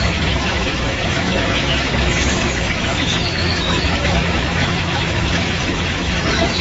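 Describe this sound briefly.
Pond water trickling steadily, with occasional short bird chirps.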